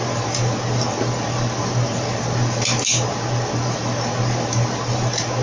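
Small metallic clicks from the parts of an American 1100 padlock being handled and fitted back together: a few light ticks and a sharp pair of clicks about two and a half seconds in, over a steady low hum.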